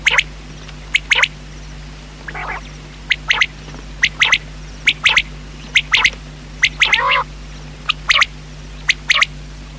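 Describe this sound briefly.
Quail calling over and over.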